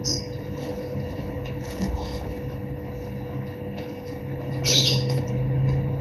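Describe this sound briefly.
Close-miked eating sounds from a person chewing, with short, crisp mouth noises.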